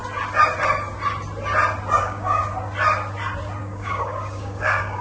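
Short animal calls repeated about every half second, over a steady low hum.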